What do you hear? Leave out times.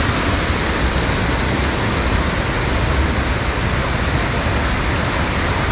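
A fast-flowing stream rushing over small cascades: a loud, steady rush of water.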